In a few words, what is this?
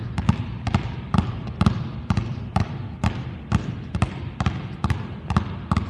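basketball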